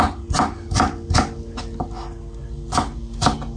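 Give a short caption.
Broad-bladed kitchen knife chopping crunchy watermelon rind into thin strips on a plastic cutting board.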